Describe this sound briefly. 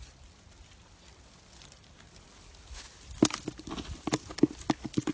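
Live fish thrashing in a plastic bucket.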